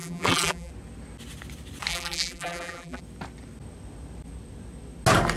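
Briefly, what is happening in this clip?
Short knocks, taps and rustles from food packages being handled and set down on a hard surface. They come in clusters with quieter stretches between.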